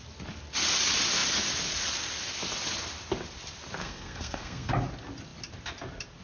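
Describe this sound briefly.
Light clicking from the newly installed turn-signal flasher, mixed with small taps.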